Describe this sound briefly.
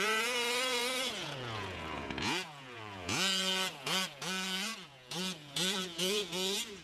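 Losi 5ive-T 1/5-scale RC truck's two-stroke petrol engine revving up and down as it is driven, the pitch climbing and dropping with each burst of throttle.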